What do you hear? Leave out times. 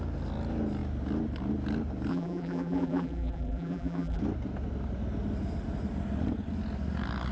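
Can-Am Outlander XMR 1000 ATV's V-twin engine running while being ridden, its pitch rising and falling with the throttle.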